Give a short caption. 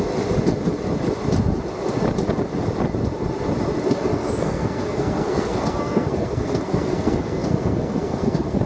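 Moving passenger train heard from on board: the steady running rumble of the coach's wheels on the rails, with frequent light clicks from the track.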